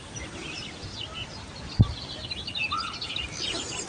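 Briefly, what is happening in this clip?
Small birds chirping and calling, with the rustle of weeds being pulled up by hand.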